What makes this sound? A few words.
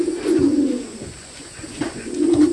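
hammer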